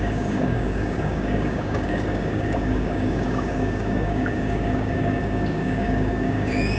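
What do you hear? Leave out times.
Breaded chicken breast shallow-frying in hot oil in a wok: a steady sizzle over a constant background hum.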